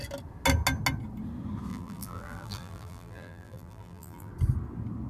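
A spoon clinking against a glass while stirring a drink: a quick run of bright clinks in the first second, then only a few faint, scattered clicks.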